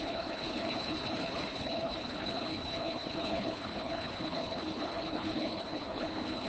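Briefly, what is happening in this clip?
PVC foam board extrusion line running: a steady mechanical hum and whir from its electric motors, screw feeder and extruder, with a thin steady high whine over it.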